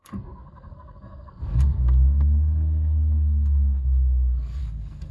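A BMW 325e's 2.7-litre straight-six is cranked and starts. It catches about one and a half seconds in, runs at a raised speed for about three seconds, then settles to a lower, steady running note.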